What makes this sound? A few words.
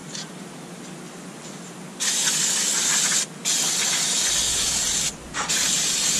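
aerosol can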